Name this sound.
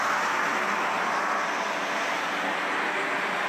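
pressure washer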